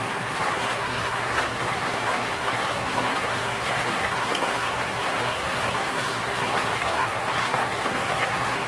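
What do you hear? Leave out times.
River water flowing: a steady, even rush with no breaks, over a faint low steady hum.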